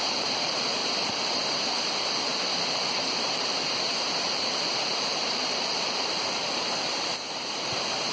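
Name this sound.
waterfall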